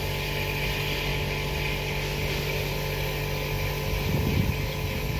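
Gravity-feed paint spray gun hissing as it sprays, over an engine running steadily. A brief low rumble swells about four seconds in.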